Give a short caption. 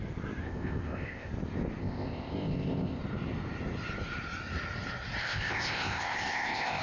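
Turbine engine of a model F-15 jet in flight.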